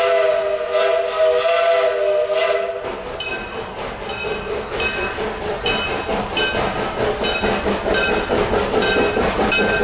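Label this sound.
steam locomotive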